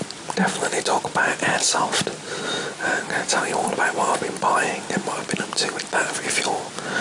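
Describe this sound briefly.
A man whispering, speaking in short phrases with pauses.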